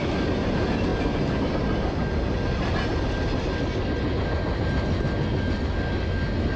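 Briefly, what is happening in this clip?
Freight locomotive's air horn.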